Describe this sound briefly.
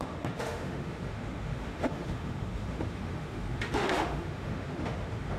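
Handling noises as dry pellets are tipped from a metal tray into a plastic tub and mixed by gloved hands.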